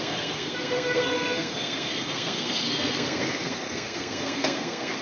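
Strong wind blowing steadily ahead of a storm, a continuous rushing noise. A brief pitched tone sounds about half a second in, and thin high whistling tones come and go.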